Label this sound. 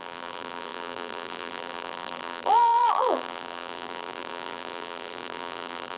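vacuum cleaner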